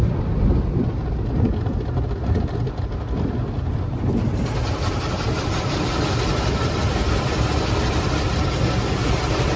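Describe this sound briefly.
Automatic tunnel car wash heard from inside the car: water spray drumming on the glass and soft-cloth brushes sweeping over the windshield and windows, over a low rumble.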